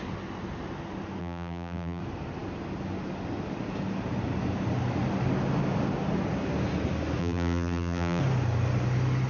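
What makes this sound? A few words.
bus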